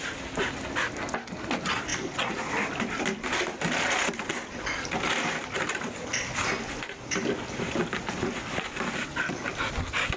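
A dog making excited play noises while nosing and biting a plastic watering can, with repeated knocks and scrapes from the can.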